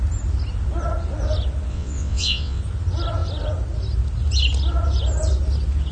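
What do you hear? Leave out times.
Small garden songbirds, tits and sparrows, chirping.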